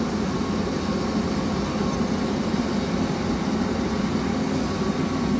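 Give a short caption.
Hyundai 220LC crawler excavator's diesel engine running steadily under digging load, with a few faint clicks along the way.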